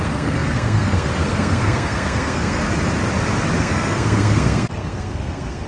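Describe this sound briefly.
Ocean surf breaking on a beach, a steady rush of noise with wind buffeting the microphone.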